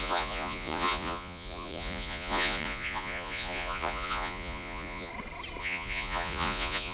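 Savanna nature ambience: insects chirping in an even rhythm, a few chirps a second, over a steady low rumble with scattered soft clicks.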